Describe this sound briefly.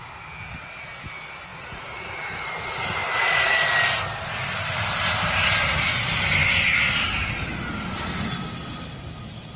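Aircraft passing.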